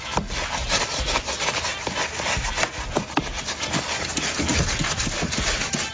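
Detail brush scrubbing foamy degreaser over engine parts and wiring: quick, irregular scratchy strokes of bristles against metal and plastic.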